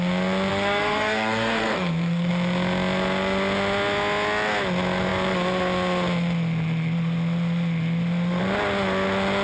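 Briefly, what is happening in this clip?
Formula Ford's 1600 cc Ford Kent four-cylinder engine heard from the cockpit.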